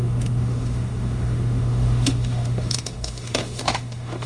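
Light clicks and taps of small plastic parts as a partly disassembled Logitech MX Anywhere 3 mouse is handled and set down: one sharp click about two seconds in, then a quick cluster of clicks a second later, over a steady low hum.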